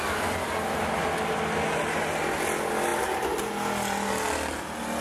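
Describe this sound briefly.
Engines of several demolition-race cars running around a paved oval track, a loud, continuous engine drone with pitches that shift up and down as the cars accelerate and pass.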